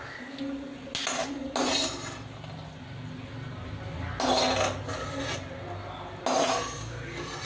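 A metal spatula scraping and knocking against a metal kadhai (wok) as the last fried peanuts are scooped out, with louder clattering scrapes about one, one and a half, four and a half and six and a half seconds in.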